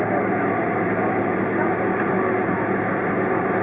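Steady cabin noise inside a Boeing 767-400ER taxiing, with its jet engines running at low taxi power under an even rush and a low steady hum.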